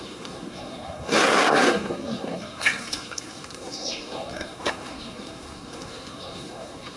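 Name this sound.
water splash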